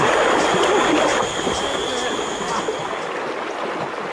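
Water sloshing and splashing, irregular and unpitched, with a faint steady high-pitched tone above it.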